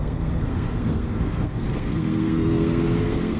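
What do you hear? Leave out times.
Yamaha RX 135's single-cylinder two-stroke engine pulling the bike along on the move, its pitch climbing in several runs as it revs up through the gears, each run broken by a brief dip.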